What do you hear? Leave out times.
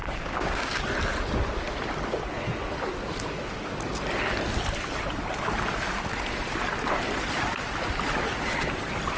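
River water rushing along a street in a steady, continuous wash, with a few small clicks scattered through it.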